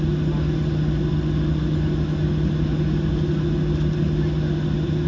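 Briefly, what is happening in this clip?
Boeing 737-700's CFM56 jet engines at idle thrust during taxi, heard inside the cabin as a steady drone with a strong low hum that does not change.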